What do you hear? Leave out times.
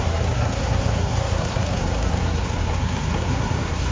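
Single piston engine and propeller of a high-wing light aircraft running steadily at high power as the plane takes off and climbs, heard inside the cabin as a loud, even drone.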